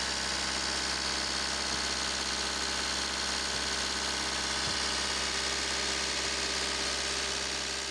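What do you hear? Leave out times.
Opel A20DTH 2.0-litre four-cylinder turbodiesel running at raised revs.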